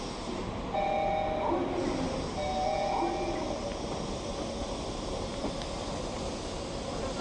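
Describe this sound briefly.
Subway train pulling into the platform.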